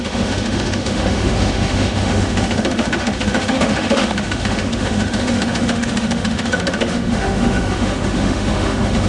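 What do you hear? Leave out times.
Stainless-steel vegetable slicing machine running and slicing garlic.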